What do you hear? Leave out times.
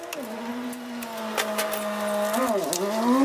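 Scattered clicks and rattles of tools on metal parts.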